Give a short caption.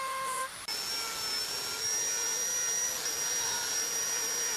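Handheld electric grinder sanding a wooden carving, a loud high-pitched whine whose pitch shifts slightly as the tool is pressed and moved.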